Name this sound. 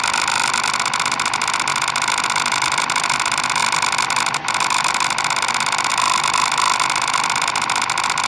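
fan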